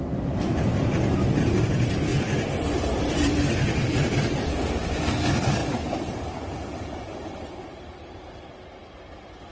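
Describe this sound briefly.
A train passing.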